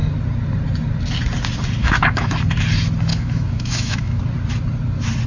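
A page being turned in a small guidebook: a paper rustle with a sharp flick about one and a half seconds in, then lighter paper brushes, over a steady low background hum.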